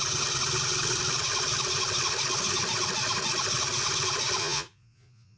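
Electric starter cranking a Cison L4-175 model four-cylinder flathead engine steadily without it catching, then stopping abruptly about four and a half seconds in. The engine is possibly flooded with fuel.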